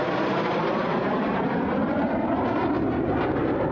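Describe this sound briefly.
A CF-18 Hornet twin-engine fighter jet flying overhead.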